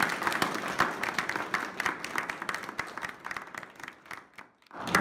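A small audience applauding: dense clapping that thins out and fades away over about four seconds. A short loud sound near the end cuts off suddenly.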